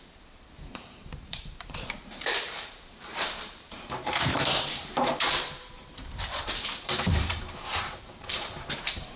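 A door being opened by its round knob: clicks and rattles of the knob and latch around four to five seconds in, then a heavy thump about seven seconds in.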